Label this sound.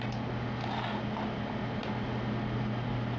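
computer mouse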